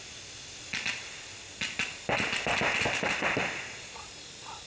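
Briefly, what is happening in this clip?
Paintball markers firing in rapid strings of pops.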